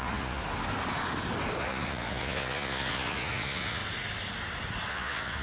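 Approaching freight train led by a KCS ES44AC diesel locomotive: a steady low engine rumble under wheel-on-rail noise, growing louder to a peak about two and a half seconds in and easing slightly after.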